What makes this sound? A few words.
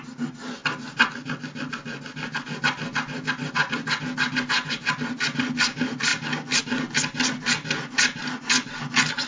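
scratch stylus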